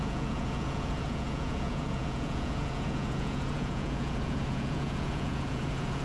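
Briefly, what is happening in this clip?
Helicopter in cruise flight: steady engine and rotor noise with a strong low hum, unchanging throughout.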